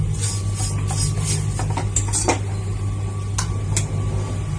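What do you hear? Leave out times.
Wooden spatula stirring and scraping grated dry coconut as it roasts in a non-stick pan, with scattered scrapes and light taps over a steady low hum.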